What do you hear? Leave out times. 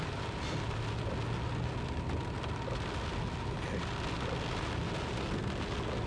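Rain hitting a car's windshield and roof, heard from inside the moving car as a steady hiss over low road and engine rumble.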